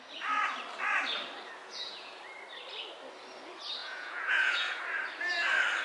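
Crows calling, several calls one after another with short pauses between them.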